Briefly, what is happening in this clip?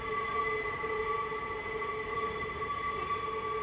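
Kawasaki R188 subway train pulling into an elevated station.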